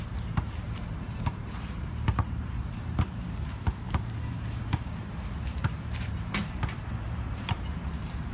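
A basketball bouncing on pavement as it is dribbled, a sharp knock roughly once a second, over a steady low background hum.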